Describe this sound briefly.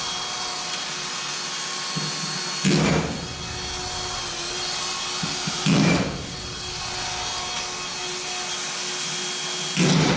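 Drywall screw gun driving screws into drywall.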